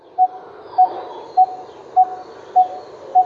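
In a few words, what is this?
barbet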